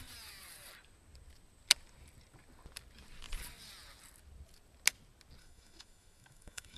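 Baitcasting reel spool whirring as line pays out on a cast, falling in pitch as the spool slows; this happens twice, with a third cast starting at the very end. Single sharp clicks come between the casts.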